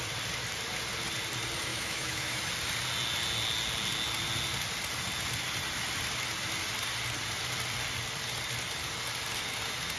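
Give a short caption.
N-scale model electric trains running on a layout.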